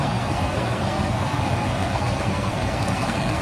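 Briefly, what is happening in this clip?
Steady machine hum with an even rushing noise over it, unchanging in level.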